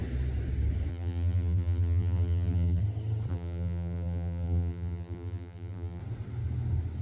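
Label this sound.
engine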